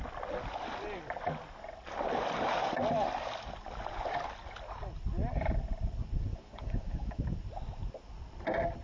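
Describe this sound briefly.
A hooked muskie thrashing and splashing in the water beside a fishing boat as it is netted.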